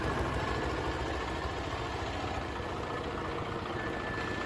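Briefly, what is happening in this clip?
Single-cylinder Dongfeng diesel engine on an asphalt cutter idling steadily, the blade not cutting, with a thin steady high whine running over it.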